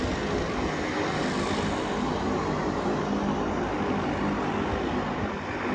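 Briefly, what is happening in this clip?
De Havilland Canada Dash 8-100's twin Pratt & Whitney Canada PW100-series turboprops running at taxi power: a steady propeller drone with a low hum under a broad engine hiss.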